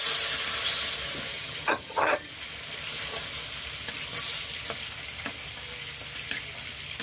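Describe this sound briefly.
Pieces of marinated snakehead fish frying in hot oil and caramel in a pan.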